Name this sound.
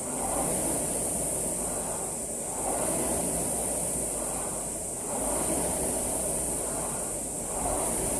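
rowing machine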